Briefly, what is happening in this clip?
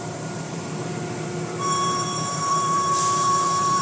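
Car wash machinery running.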